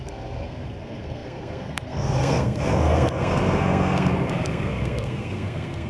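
An engine running with a steady low hum, growing clearly louder a little under two and a half seconds in.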